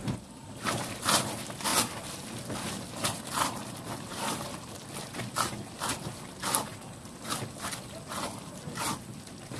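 Spatula scraping against a wok while stirring and scooping thick chicken-wing curry, in short uneven scrapes about once or twice a second.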